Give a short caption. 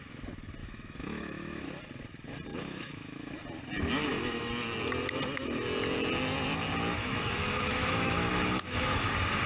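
AJP SPR 310 enduro bike's single-cylinder four-stroke engine running at low revs, with knocks and clatter from the bike over rough ground.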